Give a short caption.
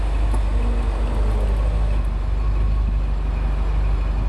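1960 Ford Thunderbird's power convertible top mechanism working as the top rises out of the trunk.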